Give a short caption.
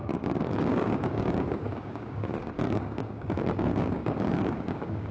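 Loud fireworks display in a continuous barrage: rapid, overlapping bangs of launching rockets and bursting shells with crackle, and no pause.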